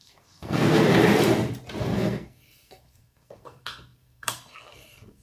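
Handling noise as a scale model surfboard is rubbed and slid into the strapped roof rack of an RC truck body: a long scraping rub about half a second in, followed by a few light clicks and taps.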